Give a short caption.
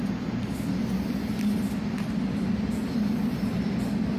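New York City Subway train approaching and pulling into an elevated station, its rumble building as it comes closer. Wheels knock over rail joints, and a thin, high wheel squeal sets in as the cars run alongside the platform.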